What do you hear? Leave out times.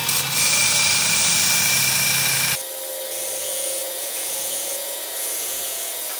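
1x42 belt grinder with a 120-grit Cubitron belt grinding the steel edge of a hatchet: a motor hum under a rushing grinding hiss that swells and eases as the blade meets the belt.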